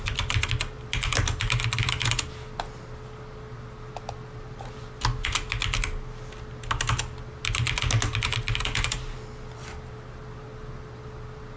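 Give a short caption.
Typing on a computer keyboard.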